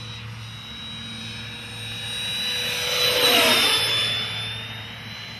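Freewing 80mm electric ducted-fan A-4 Skyhawk model jet making a low, fast pass: its fan whine swells to a peak about three and a half seconds in, then drops slightly in pitch and fades as the jet goes by and away.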